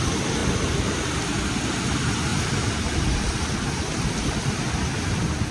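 Steady rushing of water pouring over falls, an even noise that cuts off abruptly near the end.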